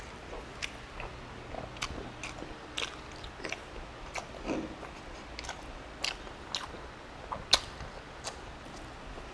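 Close-miked mouth sounds of a man chewing soft braised beef stew: short, irregular clicks and smacks, one or two a second, with a sharper one about seven and a half seconds in.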